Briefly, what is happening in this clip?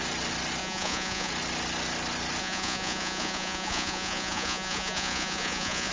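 Engine of a ride-on laser screed machine running steadily at an even speed while its screed head levels wet concrete.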